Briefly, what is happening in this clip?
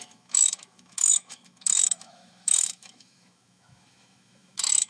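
Socket ratchet on an extension backing out a brake caliper bracket bolt.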